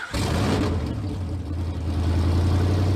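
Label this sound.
car engine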